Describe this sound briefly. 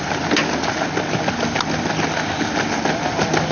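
Outboard boat motor running steadily at low speed, with water churning and splashing around the towed barrel.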